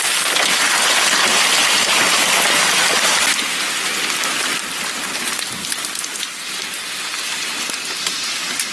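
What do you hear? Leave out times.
Hail mixed with heavy rain pelting down, a dense steady hiss of stones and drops hitting the ground.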